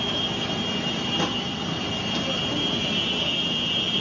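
Tsunami floodwater rushing through a street with debris, a continuous noise, under a steady high-pitched alarm tone; a single sharp knock about one and a half seconds in.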